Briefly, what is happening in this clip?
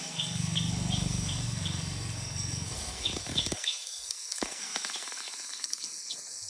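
Insects chirring steadily at a high pitch over a low rumble.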